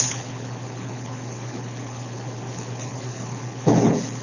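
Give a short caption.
Steady low machinery hum.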